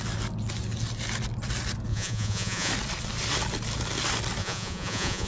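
Tissue paper rustling and crinkling as a candle is unwrapped by hand, over a steady low hum.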